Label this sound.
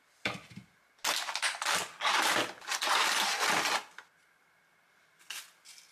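hand mixer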